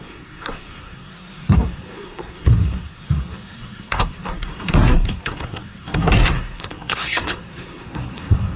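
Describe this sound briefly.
Irregular knocks and clunks, a dozen or more.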